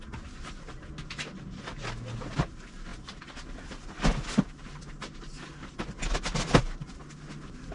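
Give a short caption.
Plastic food bags crinkling and cardboard boxes being handled and set down on wire pantry shelves, with scattered taps and knocks.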